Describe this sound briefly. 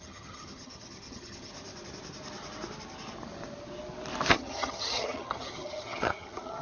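Colored pencil scratching softly across paper in stretches of shading, with scattered small taps and clicks.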